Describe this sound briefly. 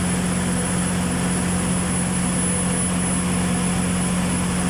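Perkins 2200 series six-cylinder diesel generator set running steadily under load during a load-bank test after a general overhaul, with a steady high whine over the engine hum.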